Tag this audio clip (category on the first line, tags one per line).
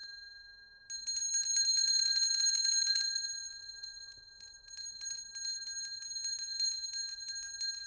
Sound effects > Objects / House appliances
hand
ring
Blue-brand
bell
Blue-Snowball
medium